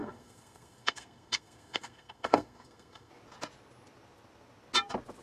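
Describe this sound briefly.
Metal kitchen tongs and stainless steel mixing bowls clicking and clinking in an irregular patter of short, sharp knocks while steaks are dipped in buttermilk and dredged in flour.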